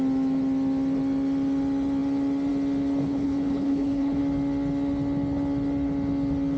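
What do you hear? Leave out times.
Suzuki GSX-R sportbike's inline-four engine running under way.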